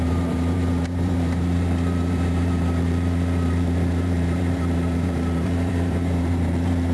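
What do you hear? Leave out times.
Club Car XRT1550 side-by-side engines running at steady revs while driving trails and mud, in several clips cut together, so the engine note changes abruptly a few times.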